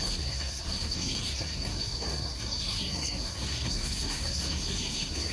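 Insect trill: one steady high-pitched tone, unbroken throughout, over a low background rumble.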